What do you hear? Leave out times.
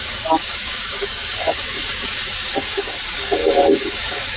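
A 13-inch benchtop thickness planer running with its dust-collection hose attached, heard as a steady hiss while boards are fed through. Several short knocks come from the boards being handled.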